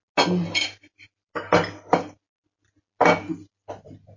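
Glassware clinking and knocking on a marble countertop as a glass pudding bowl with a spoon in it and a stemmed serving glass are handled and set down. There is a short scrape in the first second, then a few sharp clinks, the loudest near the middle and a little past three seconds in, with faint ticks near the end.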